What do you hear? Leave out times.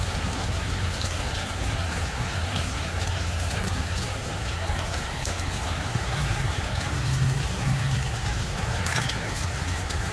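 Steady rain falling, with many close drops ticking and splashing. A low hum comes and goes underneath it.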